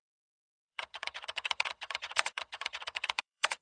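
Rapid typing on a computer keyboard: a quick run of keystrokes starting about a second in, a short pause, then a few last keys near the end.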